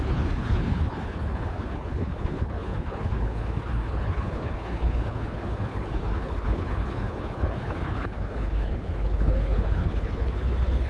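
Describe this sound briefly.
Road traffic on a city street.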